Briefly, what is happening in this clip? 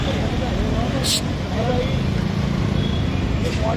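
A motor vehicle engine running close by.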